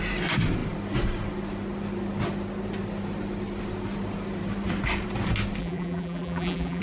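Scattered footsteps and light knocks from a person walking about a small room while carrying and handling an acoustic guitar, about seven separate taps over a steady low hum.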